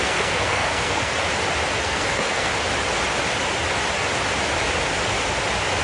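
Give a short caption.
Steady hiss of background noise, even throughout.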